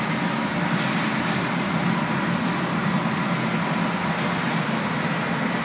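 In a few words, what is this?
recycling machinery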